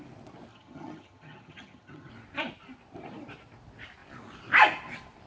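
Cardigan Welsh Corgis play-fighting, with low vocalising and two sharp barks, the second and louder one near the end.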